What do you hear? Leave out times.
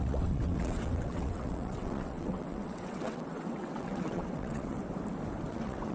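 Wind buffeting the microphone over the wash of sea water around a kayak.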